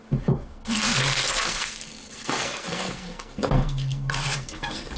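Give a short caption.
Upper Deck hockey card pack's foil wrapper crinkling and crackling as it is handled and torn open, with cards shuffled by hand. It comes in many short bursts.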